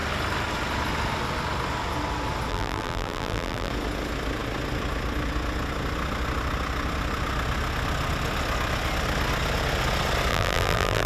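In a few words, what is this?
tractor engine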